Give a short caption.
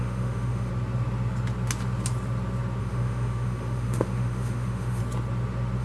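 Steady low mechanical hum, even throughout, with a few faint clicks and rustles of paper cards being handled.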